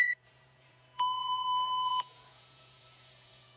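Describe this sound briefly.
Workout countdown timer beeping.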